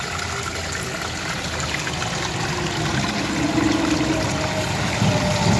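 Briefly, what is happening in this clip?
Steady trickle of running water, such as irrigation water in a rice paddy.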